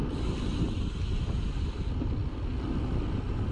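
Wind buffeting the microphone of a moving rider, a steady low rumble with a brief extra hiss from about a half to two seconds in.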